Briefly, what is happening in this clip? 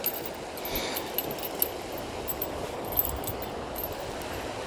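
Steady rush of a shallow river flowing over rocks, with scattered light metallic clicks and rattles from the spinning reel, rod and dangling spinner lure being handled.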